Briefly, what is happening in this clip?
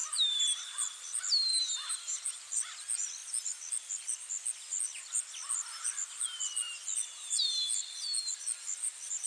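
Ambient forest soundtrack.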